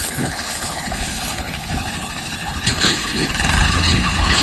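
Tractor diesel engine running under load, with a knock about three seconds in. The engine gets louder and deeper about three and a half seconds in.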